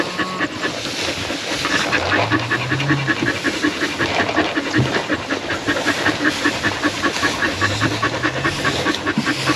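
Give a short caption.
A dog panting rapidly and steadily close by. Cattle low a few times in the background.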